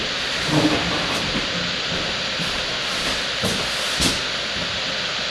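Steady hiss of room noise with a few soft knocks and clunks, about a half, three and a half and four seconds in.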